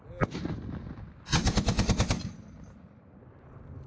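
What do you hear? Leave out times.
Browning M2 .50-calibre heavy machine gun firing short bursts.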